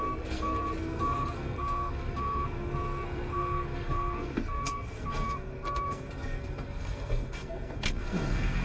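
Tractor engine running, heard from inside the cab, with a reversing alarm beeping about twice a second that stops about two-thirds of the way through. Near the end a sharp click as the cab door opens, and the engine grows louder.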